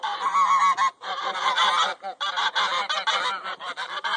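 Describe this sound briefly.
Greylag geese honking.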